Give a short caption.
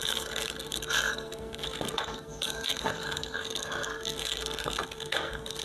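Clear plastic wrapping crinkling and crackling in short, irregular snaps as hands peel it away from a small plush hat, over a faint steady hum.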